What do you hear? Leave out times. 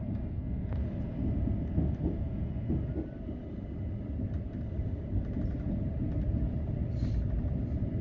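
Electric narrow-gauge passenger train running downhill, heard from inside the driver's cab: a continuous low rumble of wheels on rail and running gear, with scattered knocks and clicks from the track.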